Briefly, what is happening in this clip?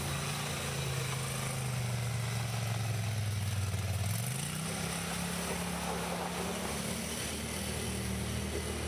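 Twin-cylinder ATV engines idling.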